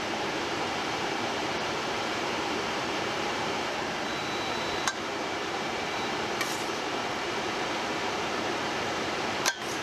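A spoon clinking a few times against a stainless steel pot as sauce is stirred, over a steady fan-like rushing noise.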